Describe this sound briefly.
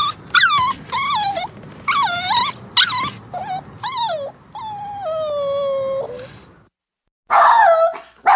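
A dog barking in short single and paired barks.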